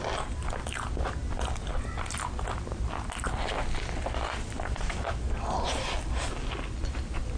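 Close-miked eating: many crisp, crunching bites and chewing of fried, breaded mozzarella cheese balls, a burger and a chicken shawarma wrap, over a low steady hum.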